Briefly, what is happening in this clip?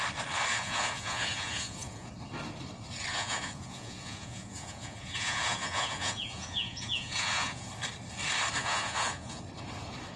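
Dry yellow stone crush being scooped, squeezed and crumbled by hand: gritty crunching and the rustle of grit pouring through the fingers, in repeated handfuls.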